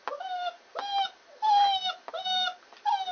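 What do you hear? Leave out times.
German Shepherd puppy whining: about six short, high-pitched whines in quick succession.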